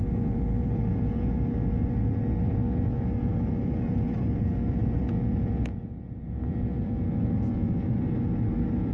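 Jet airliner's cabin noise while rolling along the runway: a steady low rumble with a constant engine whine. About five and a half seconds in there is a sharp click and the noise briefly drops before returning to the same level.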